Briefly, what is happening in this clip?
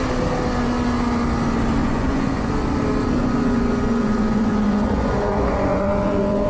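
Superbike engine running under way at fairly steady revs.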